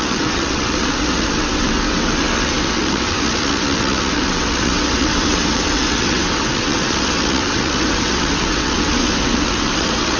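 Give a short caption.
Shrink-wrapping packaging machinery running steadily: an even whir with a low hum underneath and no breaks.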